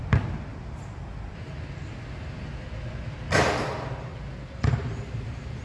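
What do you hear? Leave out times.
A basketball bouncing on an outdoor concrete court in sharp, separate thumps, with three louder crashes spread through as shots hit the hoop. A steady low rumble runs underneath.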